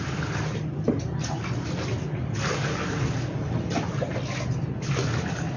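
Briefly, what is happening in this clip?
Water scooped with a plastic dipper and poured into a plastic bucket.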